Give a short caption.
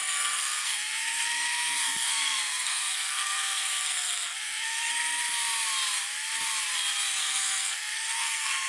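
Electric angle grinder running.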